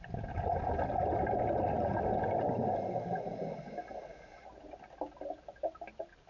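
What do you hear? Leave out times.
Scuba regulator breathing heard underwater.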